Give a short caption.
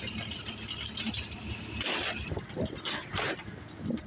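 Vehicle engine running steadily while driving, with road rumble and knocks from the open cargo bed. A vehicle horn beeps a few short times.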